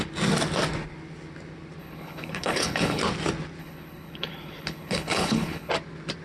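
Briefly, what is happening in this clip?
Box cutter slicing through packing tape along the seam of a cardboard box, heard as bursts of scratchy cutting and sharp clicks in several clusters, with a steady low hum underneath.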